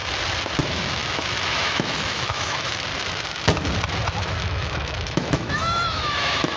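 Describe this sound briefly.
Aerial firework shells bursting overhead.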